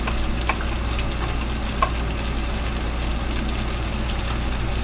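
Brown gravy simmering in a skillet: a faint sizzle with scattered small pops.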